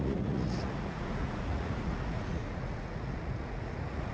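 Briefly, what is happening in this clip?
Finwing Penguin FPV plane in flight: airflow rushing over the onboard camera's microphone, with the electric motor and propeller whining faintly underneath.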